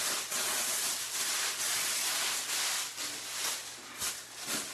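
Plastic bubble wrap and tissue paper crinkling and rustling as hands rummage through box packing. The crackle is densest over the first three seconds, then eases off.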